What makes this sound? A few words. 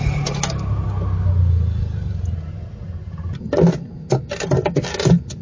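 kitchenware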